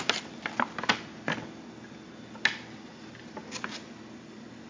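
Stapled paper pattern pages rustling and crinkling as they are opened and turned, with a quick run of crinkles at first and then a few single sharp crackles.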